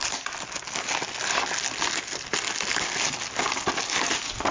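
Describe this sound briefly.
Plastic shrink wrap crinkling and tearing as a sealed trading-card box is opened, with foil card packs rustling and crackling as they are pulled out of the box. Irregular crackles follow one another without a break.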